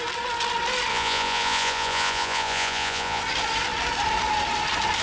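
Several RC racing boats running flat out on the water, their motors making a steady, slightly wavering high whine under a rough hiss.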